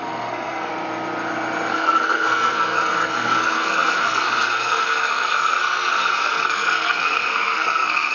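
Band saw running, its blade cutting into a thick wooden block; the sound grows louder about two seconds in as the blade bites into the wood, then holds steady.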